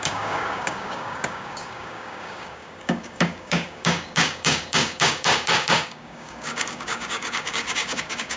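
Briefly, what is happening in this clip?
Knife blade scraping in a crack in the side of a mahogany desk, clearing it out for regluing.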